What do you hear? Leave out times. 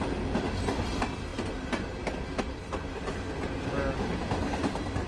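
Freight train of open-top hopper cars rolling past: a steady rumble of steel wheels on rail, with a continuous clickety-clack of wheels over the rail joints.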